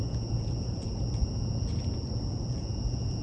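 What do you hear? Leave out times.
Insects trilling steadily in one high, unbroken tone over a low background rumble.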